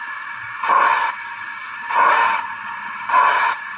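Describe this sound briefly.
Zimo sound decoder in a Bachmann OO gauge GWR 56xx 0-6-2 tank engine model, playing steam exhaust chuffs through the model's small speaker.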